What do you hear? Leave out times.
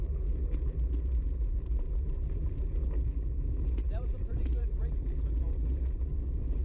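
Wind buffeting the microphone of a bicycle-mounted camera, mixed with the rumble of road-bike tyres on a rough paved path: a steady low roar.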